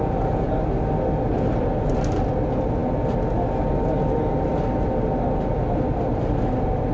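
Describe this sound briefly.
Interior sound of a Volvo B7TL double-decker bus under way: a steady diesel engine drone with running rattle.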